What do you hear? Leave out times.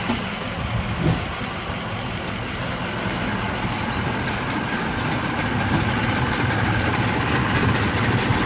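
An engine idling steadily, slowly growing a little louder.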